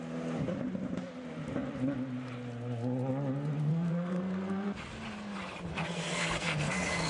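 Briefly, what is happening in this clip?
Škoda Fabia Rally2 rally car's turbocharged four-cylinder engine driven flat out on a forest stage, revs climbing and dropping sharply through quick gear changes in several short passes. Loose gravel and grit hiss and spray from the tyres as the car slides through the bends.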